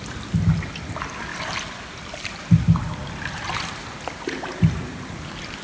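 Paddled boat gliding through the underground cave river: four dull knocks, about half a second, three (a quick pair) and five seconds in, over faint water dripping and trickling.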